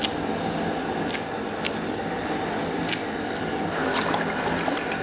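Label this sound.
boiling pot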